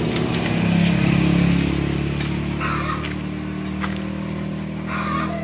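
A motor vehicle's engine running steadily off-screen, growing louder about one and a half seconds in and then slowly fading away. A few sharp clicks and short higher calls sit over it.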